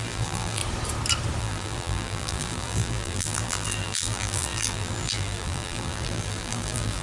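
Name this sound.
camera parts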